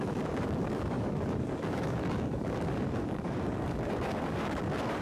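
Strong wind buffeting the microphone: a loud, steady rushing noise from the storm winds close to a tornado, heard from a moving vehicle.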